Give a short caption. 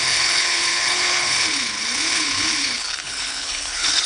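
Angle grinder with a concrete cutting disc cutting into a concrete-block wall.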